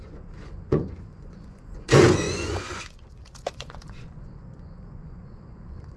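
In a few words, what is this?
power drill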